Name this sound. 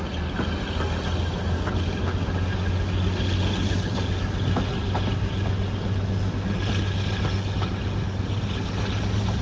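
diesel locomotive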